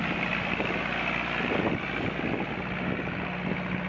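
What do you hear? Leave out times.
1961 John Deere 2010 tractor's four-cylinder engine running steadily while the tractor is driven.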